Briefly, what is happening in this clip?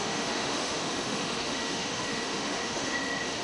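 Steady rushing noise with a thin high whine held on one pitch: aircraft refuelling machinery on the apron running while kerosene is pumped into an MD-11 under high pressure.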